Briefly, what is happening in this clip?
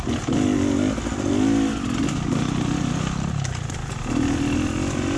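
Enduro dirt bike engine running as the bike is ridden over a rough trail, its revs rising and falling with the throttle, with a few brief knocks from the bike over the ground.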